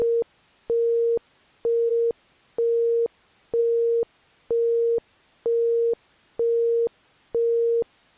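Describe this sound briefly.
Isochronic tone.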